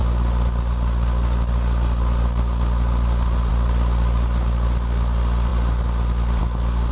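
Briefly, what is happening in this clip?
Fiat 500 Abarth's turbocharged 1.4-litre four-cylinder engine, breathing through a catless downpipe and Ragazzon cat-back exhaust with twin mufflers, heard inside the cabin. It drones steadily at a cruise of about 2,000 rpm.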